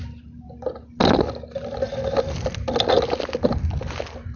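A sharp knock about a second in, followed by a couple of seconds of irregular rustling and scraping: handling noise from a camera being moved.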